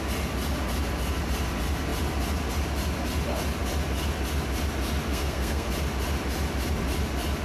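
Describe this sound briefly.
Ship's engine-room machinery running: a steady, loud low rumble with a dense hiss over it and a few faint steady tones, without let-up.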